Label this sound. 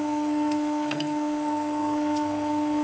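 hydraulic press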